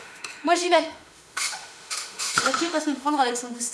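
Dishes and cutlery clinking at a counter, with a person's voice sounding in several short stretches over the clinks.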